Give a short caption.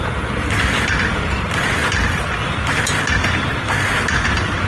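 Automatic self-adhesive labeling machine running.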